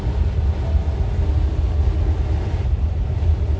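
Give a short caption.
Steady low rumble of a truck's engine and tyres on the road, heard inside the cab while driving along at a constant speed.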